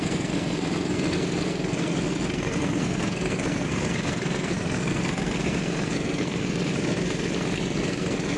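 Small boat's engine running steadily under way, an even low drone with no change in speed.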